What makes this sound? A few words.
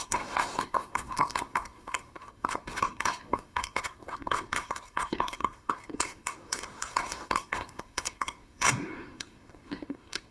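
tableware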